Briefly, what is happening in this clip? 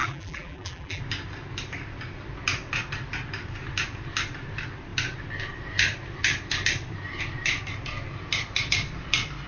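Metal spoon stirring coffee in a ceramic mug, clinking against the sides.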